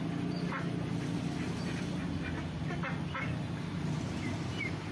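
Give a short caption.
A flock of domestic ducks quacking.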